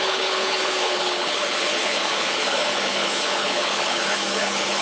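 Table saw running a Hans & Baümier circular blade through an oak board: a steady whir with a low hum underneath. The blade cuts without the high-pitched noise that other blades make, and sounds almost silent.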